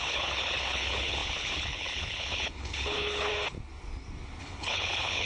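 Heavily loaded iron ore wagons rolling away over the rails, a steady low rumble of wheels and train. A short steady tone sounds briefly about two and a half seconds in.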